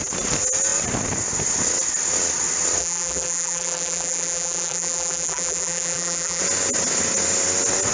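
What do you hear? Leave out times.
Rotax Max 125 cc two-stroke kart engines revving, the pitch rising and falling as the karts accelerate and lift, over a steady high hiss.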